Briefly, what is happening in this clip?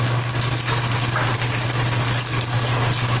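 Steak searing in a very hot cast iron skillet: a steady, crackling sizzle as the freshly turned, unseared side meets the pan to form a crust.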